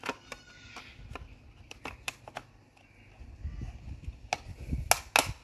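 Rigid white plastic lamp housing handled and turned over: a series of light plastic clicks and taps, with two sharper clicks close together near the end and a low rumble shortly before them.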